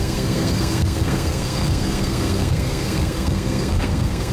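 Boeing 757 jet engines heard from inside the cockpit during takeoff: a steady, loud rumble with a thin, steady high whine above it.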